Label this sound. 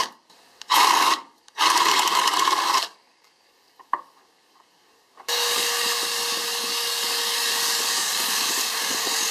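electric drill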